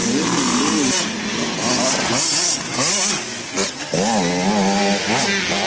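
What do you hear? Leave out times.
Enduro motorcycle engines revving up and down as the bikes ride through turns on a dirt-and-grass course, the pitch rising and falling with the throttle.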